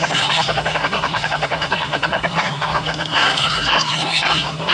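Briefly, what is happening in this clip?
A morning chorus of birds at a waterhole: many overlapping calls with goose-like honking, and loud bursts of sharp, clinking calls.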